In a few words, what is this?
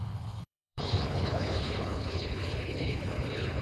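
mechanical hum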